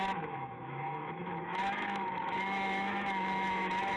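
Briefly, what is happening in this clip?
Citroën AX rally car's engine heard from inside the cabin, held at high revs on a dirt autocross course.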